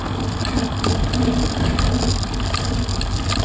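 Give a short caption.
Bicycle tyre rolling on coarse chip-seal tarmac, heard from a camera mounted low beside the front wheel, with steady road rumble and wind noise.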